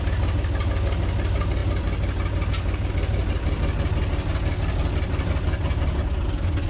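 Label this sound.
tractor engine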